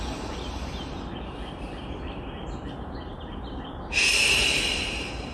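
A woman's slow yoga breathing: a quiet inhale through the nose, then, about three and a half seconds in, a loud breathy exhale through the lips that fades away over a second or two.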